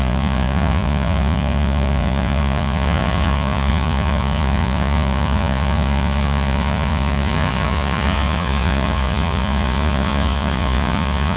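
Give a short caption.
Case 830 tractor running a Gehl forage blower through its PTO while chopped sorghum-sudangrass is fed in from a forage wagon.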